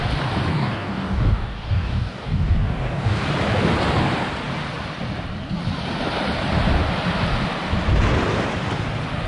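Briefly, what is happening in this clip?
Small waves washing onto a sandy beach in repeated surges.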